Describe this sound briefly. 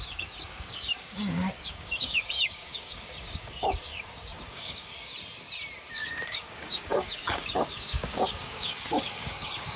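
Chickens cheeping with quick, high, falling peeps throughout.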